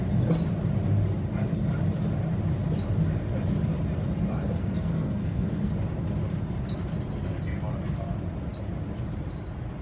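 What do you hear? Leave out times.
Older MBTA Red Line subway car running through a tunnel: a loud, steady rumble of wheels on rails and car noise.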